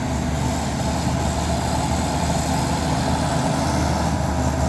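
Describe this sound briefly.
Heavy earthmoving machinery's diesel engine running under working load.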